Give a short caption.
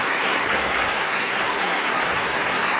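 Audience applauding steadily.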